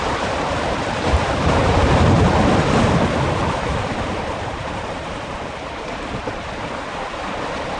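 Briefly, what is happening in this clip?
Ocean surf.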